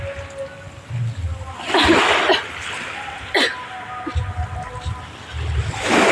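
Small waves washing onto a pebble shore twice, about one and a half seconds in and again near the end, with a single sharp click between them that is the loudest sound.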